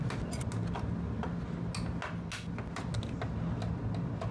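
Irregular sharp clicks and taps of plastic and metal parts as an HP Smart Tank 500 inkjet printer is taken apart by hand and with a screwdriver, over a steady low hum.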